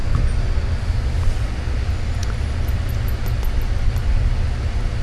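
A steady low rumble, with a few faint light clicks from handling the picked lock cylinder's metal plug and housing.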